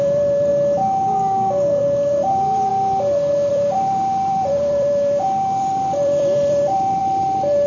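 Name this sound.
crossing alarm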